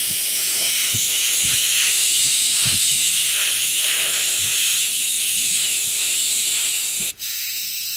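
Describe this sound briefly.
Grey primer being sprayed onto a bare metal model car body: a steady hiss of spray, broken by a few short gaps and sudden changes.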